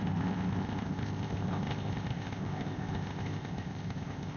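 Carbureted gasoline engine idling steadily while its ignition timing is being checked during a tune-up.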